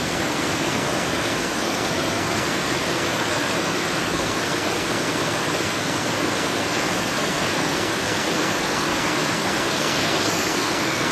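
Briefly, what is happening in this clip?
Heavy rain and running floodwater making a steady, even rush.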